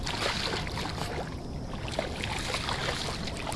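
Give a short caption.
Hooked redfish thrashing and splashing at the surface beside a kayak, in several irregular bursts, over a steady low wind rumble.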